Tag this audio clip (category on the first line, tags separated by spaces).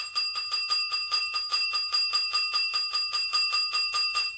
Sound effects > Other
glass solo-crowd Rode XY individual NT5 FR-AV2